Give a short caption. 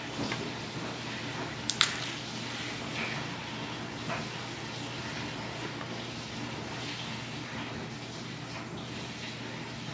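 Soft handling sounds of a banana being broken off the bunch and peeled over a plastic cutting board.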